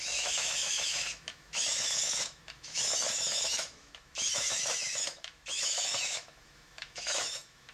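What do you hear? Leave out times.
Small electric drive motors of a 3D-printed tracked robot, whirring as they drive its plastic tracks, in seven short bursts that start and stop as the gamepad joysticks are moved.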